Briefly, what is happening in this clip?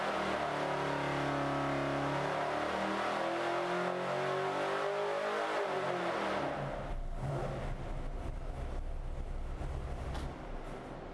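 Pump-gas 496 cu in big-block Chevrolet V8 with a hydraulic roller cam and a 1000 CFM carburettor running on an engine dynamometer.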